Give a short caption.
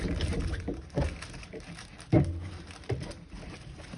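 A diamond painting canvas and its protective film rustling as hands roll it against a tabletop, with a few soft knocks.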